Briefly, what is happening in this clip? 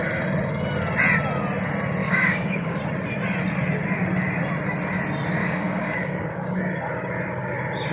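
Outdoor ambience with birds calling repeatedly over steady background noise.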